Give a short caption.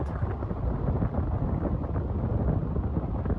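Wind buffeting the microphone of a camera in a moving car, over the car's road noise: a loud, even, low rush with no pitch to it.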